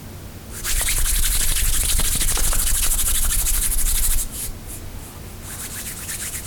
Sound effects > Human sounds and actions
Hands and Clothes
Rubbing my hands at different speeds and from diverse distances. Then, lifting and dropping my arms, you can hear my clothes as I move. Recorded with a Zoom H4n.
clothing, foley, hands